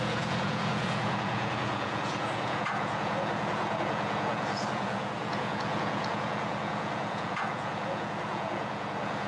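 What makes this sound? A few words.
fire truck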